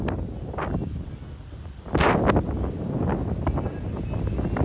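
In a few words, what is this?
wind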